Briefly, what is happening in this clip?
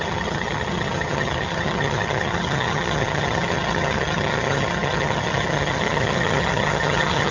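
Caterpillar C-15 inline-six diesel of a 2006 Peterbilt 379 idling steadily.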